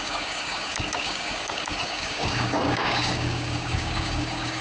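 Computer mouse clicks, several in quick pairs like double-clicks, with a short noisy rush about halfway through and a faint low hum starting about halfway.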